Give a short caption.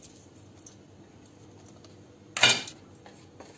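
A few faint clicks and light taps as green chillies are dropped into a non-stick pot of chopped vegetables.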